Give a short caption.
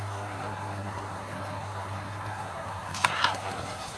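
Tie-down roping run in a rodeo arena.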